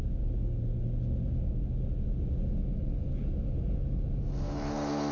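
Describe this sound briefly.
Car driving along a road, heard from inside: a steady low engine and road rumble.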